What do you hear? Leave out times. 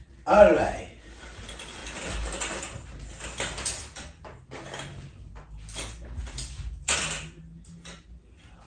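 Metal curtain grommets clicking and scraping along a metal curtain rod, with the rustle of sheer curtain fabric being handled, in short irregular bursts.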